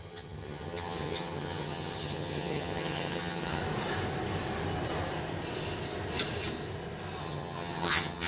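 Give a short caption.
Steady rail-yard rumble with scattered metal clicks and clanks.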